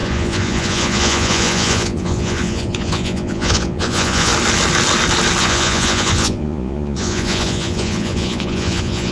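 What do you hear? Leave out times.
Granulated sugar grating and rustling as fried doughnuts are pressed, rubbed and turned in a bowl of sugar, in long gritty strokes with a few brief pauses. A faint steady hum runs underneath.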